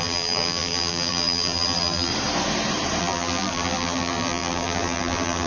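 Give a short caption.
Kominato Railway KiHa 200 diesel railcar moving slowly past close by, its diesel engine running with a steady low hum under the rumble of wheels on the rails.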